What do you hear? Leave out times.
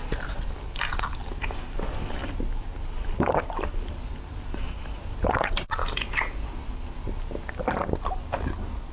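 Close-miked eating sounds: the blue contents of plastic test tubes being sucked out and chewed, with wet mouth noises. Scattered sharp clicks come from the plastic tubes being handled in their rack.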